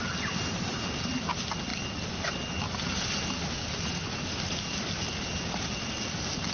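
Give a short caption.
Outdoor ambience with a steady high hiss.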